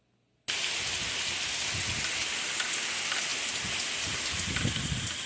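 Heavy rain pouring down, a steady hiss that comes in abruptly less than half a second in and holds.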